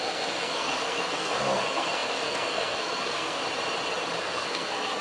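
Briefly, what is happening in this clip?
Steady cockpit noise of a Cessna Citation XLS business jet on final approach and touchdown: rushing airflow and the hum of its twin turbofan engines, with a few steady whining tones.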